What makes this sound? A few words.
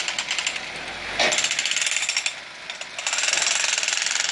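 demolition hammer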